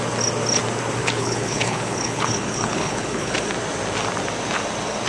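Footsteps on a gravelly dirt trail, about one step every half to three-quarters of a second, with short high chirps coming in pairs.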